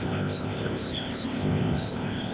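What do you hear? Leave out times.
Diesel engines of a Kobelco crawler excavator and a BEML crawler bulldozer running under load in a steady drone.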